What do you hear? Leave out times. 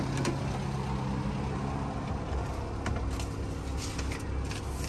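Subaru Sambar kei truck's small four-cylinder engine idling steadily.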